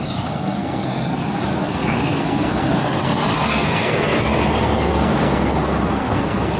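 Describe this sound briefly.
An SUV driving slowly past close by.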